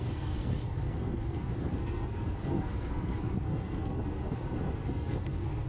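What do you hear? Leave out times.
Wind buffeting the microphone of a bike-mounted camera while cycling: a steady, loud rumbling noise.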